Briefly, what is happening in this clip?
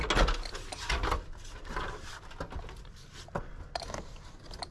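Vinyl siding panel being handled and worked into place on the wall: plastic rubbing and sliding, with irregular clacks and a few heavier knocks.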